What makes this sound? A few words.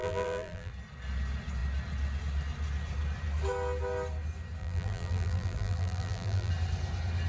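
locomotive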